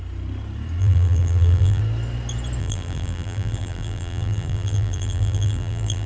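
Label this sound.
vehicle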